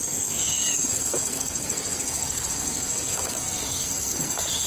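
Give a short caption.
Steady, shrill, high-pitched insect chorus, such as crickets or katydids, over a marsh.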